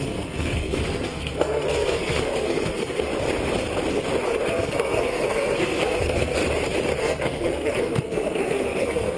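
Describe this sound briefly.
Dog sled running over ice: a steady scraping rush from the runners.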